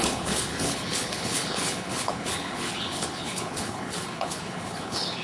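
Welsh pony's hoofbeats on soft arena footing, a muffled beat of about three a second, with two sharp clicks, one about a third of the way in and one about three-quarters of the way in.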